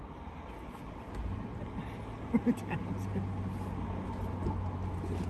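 A car engine idling close by: a steady low hum that comes in about one and a half seconds in and holds.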